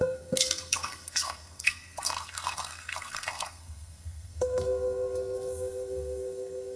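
Sound-art piece: a flurry of dripping, watery sounds for a few seconds, then a struck bell-like instrument that rings on with a steady, pure tone and is struck again near the end.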